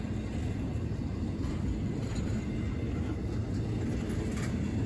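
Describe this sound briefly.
Freight cars of a long CSX intermodal train rolling steadily past: a continuous low rumble of steel wheels on rail, with a few sharp clacks as wheels cross rail joints.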